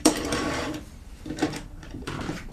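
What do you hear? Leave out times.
Plastic toy pieces being handled, giving scattered clicks and light clatter.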